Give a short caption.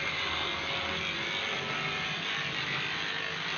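Cordless electric pet clipper running with a steady buzz as it shaves through a shih-tzu's coat.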